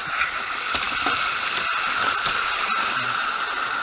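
Steady hiss of wind and water rushing past a Farrier F-31 trimaran under sail.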